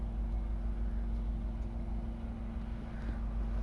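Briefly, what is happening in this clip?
Diesel freight train passing.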